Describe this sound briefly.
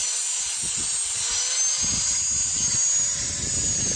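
Electric angle grinder with a sanding disc working a wooden knife handle.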